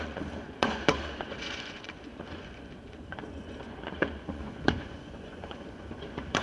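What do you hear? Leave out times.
Fireworks and firecrackers going off all around: irregular bangs and cracks.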